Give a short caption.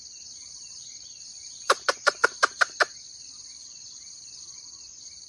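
Steady high-pitched insect chorus with faint bird chirps.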